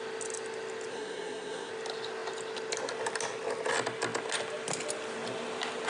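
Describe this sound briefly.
Light plastic clicks and taps as a small plastic trim piece is handled and fitted around a Tesla Model S rear door handle.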